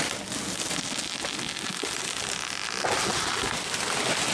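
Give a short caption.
A large pine tree falling: its branches crackle and snap with a rushing hiss of needles and limbs as it comes down.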